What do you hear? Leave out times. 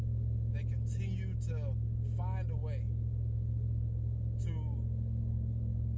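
Steady low drone of a pickup truck's engine and road noise inside the cabin while driving, under a man talking.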